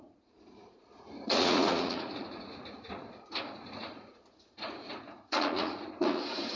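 Heavy concrete sewer pipes knocking against each other and the timber planks as they are rolled across a truck bed. There is one loud clunk about one and a half seconds in, then four or five more knocks, each dying away over about a second.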